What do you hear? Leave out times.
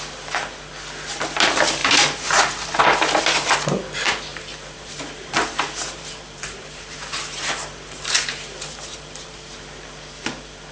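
A large folded paper poster being handled and folded up by hand.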